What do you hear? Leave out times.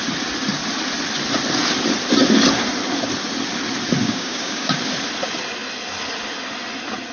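A pot of cauliflower boiling hard on a wood fire, a steady bubbling rumble, with a metal ladle knocking against the pot a few times as it is stirred.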